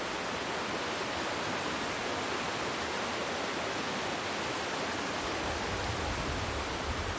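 Steady rush of fast-flowing water from a creek or waterfall, an even hiss with no breaks. A low rumble joins in about five and a half seconds in.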